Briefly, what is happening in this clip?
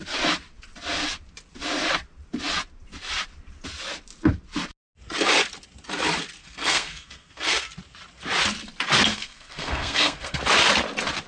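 A series of sharp knocks and clunks, as of wood being handled.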